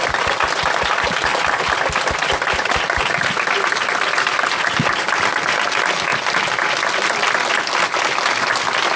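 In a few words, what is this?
audience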